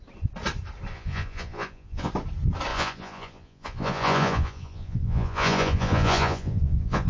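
A wooden plank knocking a few times, then scraped repeatedly across a bare dirt floor in several longer strokes.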